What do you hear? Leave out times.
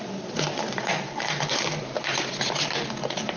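Sheets of patterned design paper crinkling and crackling as hands fold and press them, working a sunk fold into an origami basket's base.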